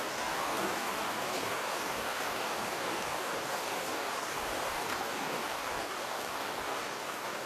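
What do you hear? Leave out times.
Waterfall pouring down into a narrow rock canyon.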